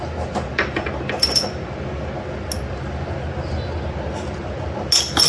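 Light metallic taps and clinks on a stainless-steel mixer-grinder jar as spices are tipped in from paper cups, each with a brief high ring; a few come a second or two in and the loudest two near the end.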